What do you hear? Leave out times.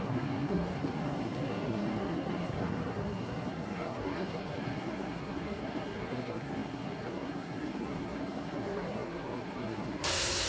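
Pickup truck engine running on an airport runway, mixed with a steady rushing noise.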